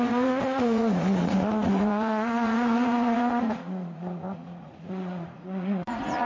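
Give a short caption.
F2000-class rally car engine, naturally aspirated, revving hard at full throttle. Its pitch climbs through the gears several times, dropping back at each shift and each lift for the bends.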